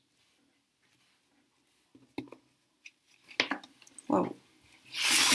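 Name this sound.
cards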